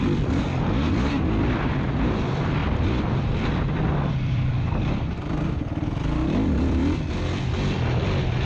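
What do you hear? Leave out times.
Yamaha YFZ450 quad's single-cylinder four-stroke engine being ridden hard, revving up and falling back again and again as the rider opens and closes the throttle, with short dips off the throttle between runs.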